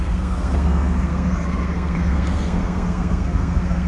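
Steady low rumble of street traffic heard from an apartment balcony.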